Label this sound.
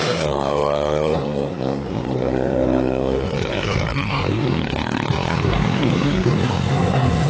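dirt bike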